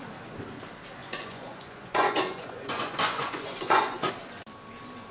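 Metal cookware clanking and scraping: a ladle and pots against a large metal cooking pan, in a run of loud strokes from about one and a half seconds in to about four seconds in.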